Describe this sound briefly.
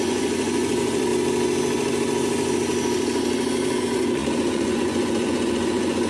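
Work Sharp electric belt sharpener running steadily with a constant motor hum, while the bevelled edge of a steel paper-cutter blade is ground on its abrasive belt.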